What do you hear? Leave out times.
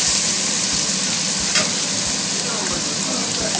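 Sliced onion, tomato and curry powder sizzling loudly in hot oil in a stainless steel pot, with a spoon stirring and clicking against the pot.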